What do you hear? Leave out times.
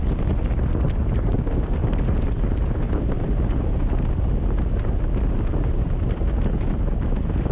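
Wind buffeting the microphone on a moving motorcycle.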